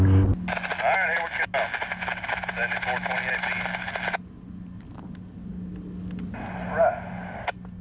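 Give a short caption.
Diesel freight locomotive's air horn sounding the grade-crossing pattern, long, long, short, long, as the train approaches the crossing, over the low rumble of the train.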